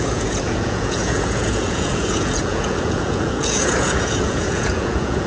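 Spinning reel cranked steadily, its gears whirring as a hooked bullhead is reeled in.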